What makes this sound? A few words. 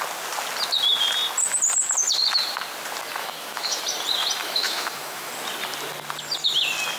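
bird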